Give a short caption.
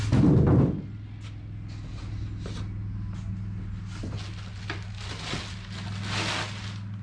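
Handling noise from unpacking and assembling a masonry saw.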